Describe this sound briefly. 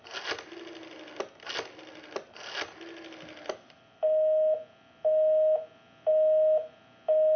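Western Electric 302 rotary dial being turned and running back.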